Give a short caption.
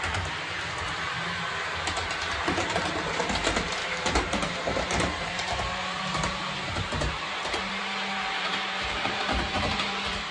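Model trains running on a layout: a steady low hum with wheels clicking and rattling over the track joints.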